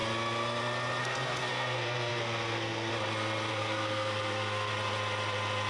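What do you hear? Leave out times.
Motorcycle engine running under way, its pitch rising and falling gently with the throttle.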